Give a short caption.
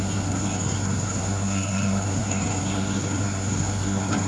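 Hitachi excavator's diesel engine running under load with clanking from its steel tracks as it climbs a slippery, muddy slope.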